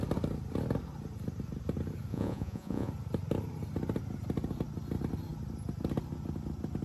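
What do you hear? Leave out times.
Trials motorcycle engine running at low revs and blipping.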